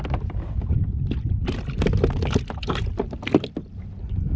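Water splashing and sloshing around a kayak, with a flurry of quick sharp splashes in the middle, over a steady low rumble.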